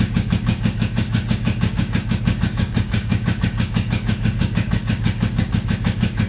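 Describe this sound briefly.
1984 Honda Shadow 700's V-twin engine running steadily with a fast, even pulsing beat.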